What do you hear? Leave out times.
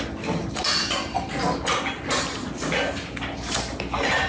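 A tiny puppy, at the stage of a two-week-old, suckling milk from a feeding bottle: irregular wet clicks and smacks of her mouth working the nipple.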